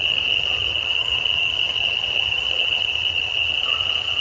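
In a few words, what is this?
insect buzz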